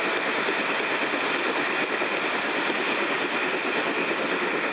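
Congregation applauding steadily, a dense, even clapping of many hands.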